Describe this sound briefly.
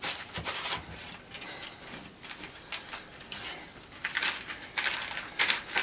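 Baking parchment crinkling and rustling in irregular crackles as hands pinch the edges of a dough sheet on a lined baking tray.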